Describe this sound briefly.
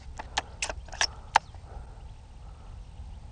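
Airsoft guns firing: about nine sharp snapping shots at irregular intervals.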